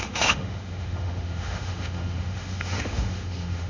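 A steel shovel scraping and stabbing into loose crushed rock, twice in quick succession at the start and once more faintly later. Under it, a steady low hum of heavy machinery running.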